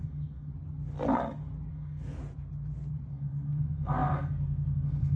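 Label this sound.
water buffalo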